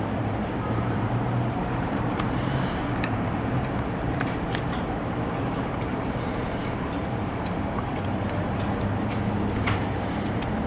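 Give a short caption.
Steady low room hum with a few faint clicks and light rustles of a paintbrush and a plastic miniature being handled on a paper-covered table.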